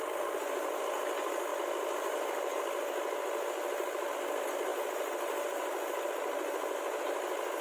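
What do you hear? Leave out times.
Heavy diesel engine running steadily at an even speed, with a few faint clicks over it.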